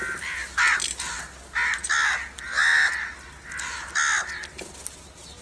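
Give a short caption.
Crow cawing repeatedly.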